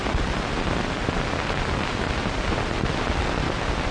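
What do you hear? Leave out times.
Steady hiss of an old 1940s film soundtrack, with a few faint, irregular clicks.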